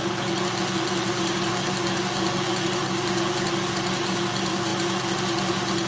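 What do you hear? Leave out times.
Tilt-head stand mixer running at high speed with its wire whisk beating Italian meringue in a steel bowl: a steady motor hum with the whisk whirring through the meringue.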